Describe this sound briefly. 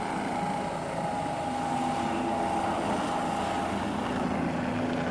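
Air-ambulance helicopter lifting off and flying away.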